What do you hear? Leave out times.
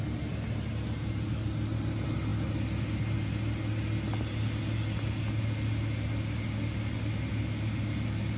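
Boeing 777-300ER cabin noise heard from a passenger seat: its GE90 engines and airflow make a steady, loud rumble with a faint thin whine above it.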